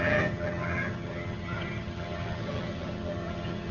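A steady low hum with faint hiss, the constant background noise of the recording, unchanging throughout.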